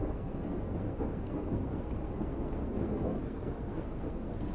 berlin, plänterwald: spreeufer - the city, the country & me: icebreaker
icebreaker opens a ship channel through the ice
the city, the country & me: february 12, 2012